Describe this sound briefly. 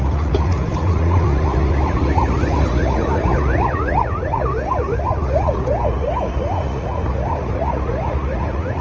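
Beaten egg sizzling in oil in a hot steel wok over a gas burner, over a steady low rumble.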